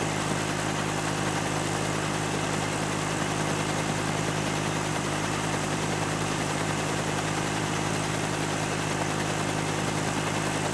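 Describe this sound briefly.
Helicopter engine and rotor running with a steady, unchanging drone.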